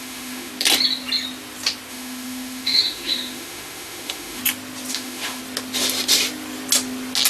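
Scattered clicks and taps from small hand tools handled at a workbench: scissors trimming a shoelace and a CA glue bottle. There are a few short high squeaks over a steady low hum. The sharpest click comes about half a second in, and a quick run of clicks comes near the end.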